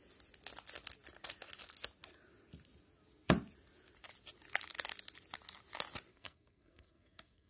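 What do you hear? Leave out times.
A foil hockey-card pack wrapper crinkling and tearing open in three bursts of handling.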